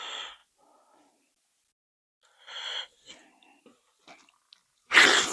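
Close-up eating sounds from a person eating mullet: two short breathy bursts with small wet mouth clicks between them, then a much louder noisy burst about four and a half seconds in.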